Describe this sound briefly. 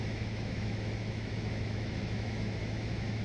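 Cessna 172's single piston engine and propeller heard from inside the cabin, a loud steady drone with a strong low hum that does not change.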